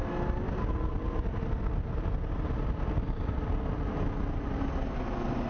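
Benelli TNT 600i inline-four motorcycle engine running at road speed under heavy wind rush on the microphone, its note sliding lower near the end.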